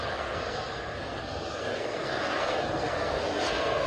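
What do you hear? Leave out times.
Pilatus PC-12's single Pratt & Whitney PT6A turboprop running at low power while the aircraft taxis: a steady turbine whine over propeller hum.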